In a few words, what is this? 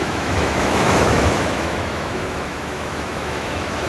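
ocean waves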